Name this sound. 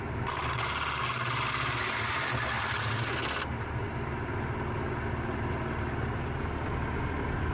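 power tool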